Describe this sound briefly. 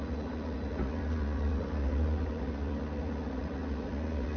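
Compact excavator's diesel engine running steadily, heard from inside the operator's cab, with a constant low hum.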